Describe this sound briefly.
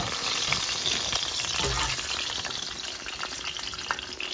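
Hot oil sizzling and crackling in a frying pan under a fried dough pie (plăcintă), with a few light knocks.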